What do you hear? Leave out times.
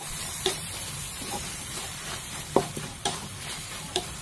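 Shredded chicken sizzling as it is stir-fried in a wok.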